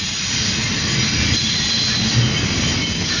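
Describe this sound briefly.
Double-stack intermodal well cars rolling past, steel wheels squealing in several thin high tones over the rumble and clatter of the train.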